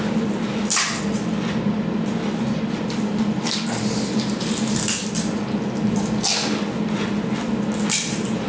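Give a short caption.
Golgappas (pani puri) being eaten rapidly.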